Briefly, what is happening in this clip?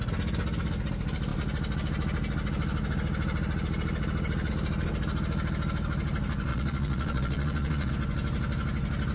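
Race car's flathead engine running steadily at idle with the throttle left alone.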